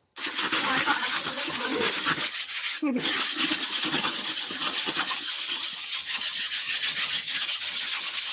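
Plywood being hand-sanded with sandpaper by two people at once: fast, continuous scratchy back-and-forth strokes, starting just after the beginning and pausing briefly about three seconds in. This is surface preparation for repainting the repaired wood.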